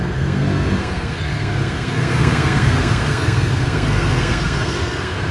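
Low, steady rumble of passing road traffic, swelling a little about halfway through.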